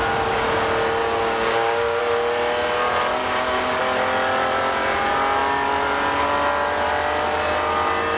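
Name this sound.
race car engine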